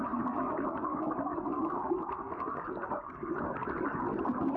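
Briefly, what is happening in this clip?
Underwater sound picked up by a submerged camera: a constant rush and gurgle of water with low wavering tones and scattered clicks, ending in splashing as the camera breaks the surface.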